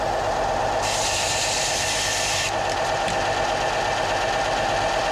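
Bench belt sander running steadily, its motor and moving abrasive belt giving a constant hum with a steady whine. A brighter hiss joins for about a second and a half, from about half a second in.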